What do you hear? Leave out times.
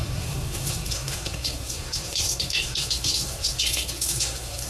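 Water running from a shower hose and splashing over a wet baby monkey being washed in a tiled shower, with many irregular splashes and drips.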